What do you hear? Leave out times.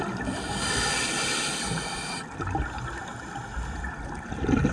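Scuba diver breathing through a regulator underwater.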